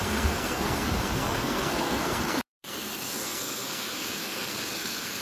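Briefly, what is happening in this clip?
Rushing water of a rocky mountain stream spilling over small cascades, a steady hiss.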